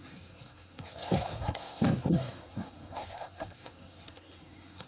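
Pages of a hardback book being turned by hand: soft paper rustling and handling noises, mostly in a short cluster between about one and two and a half seconds in, otherwise near quiet.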